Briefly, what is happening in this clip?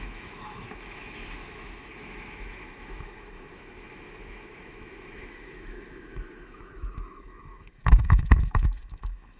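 Downhill longboard wheels rolling fast on asphalt, with wind rushing over the microphone: a steady rushing, rumbling hiss.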